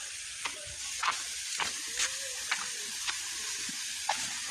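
Water running steadily in a channel feeding a bathing pool, with about eight sharp splashes at irregular intervals, the loudest about a second in.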